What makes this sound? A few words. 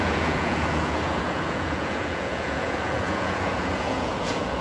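road traffic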